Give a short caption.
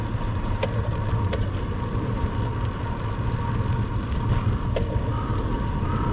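Bicycle rolling downhill: wind rushing over the camera microphone with a steady low rumble of wind and tyre noise on asphalt.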